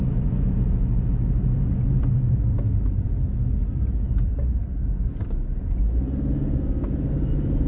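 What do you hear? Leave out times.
Car driving on a paved road, heard from inside the cabin: a steady road and engine rumble with a hum.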